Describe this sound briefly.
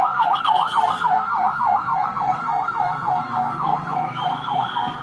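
Emergency vehicle siren in a fast yelp.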